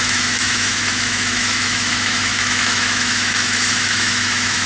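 Vegetables frying in a pan, a gentle, steady sizzle with a few faint crackles, over a steady low hum.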